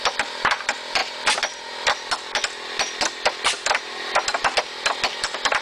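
Claw hammers striking wooden boards in quick, uneven blows, several a second, some overlapping as if more than one hammer is going at once.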